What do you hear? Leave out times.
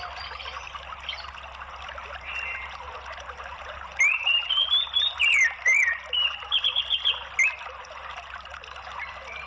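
Orange-headed thrush singing in three loud bouts.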